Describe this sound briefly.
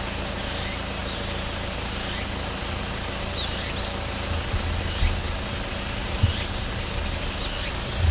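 Outdoor summer ambience of insects.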